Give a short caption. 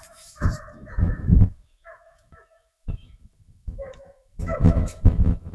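Wind gusting against the microphone in uneven bursts, with a few short animal calls in between.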